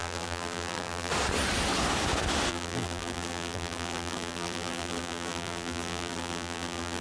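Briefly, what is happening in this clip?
Steady rush of a rocky creek running through rapids.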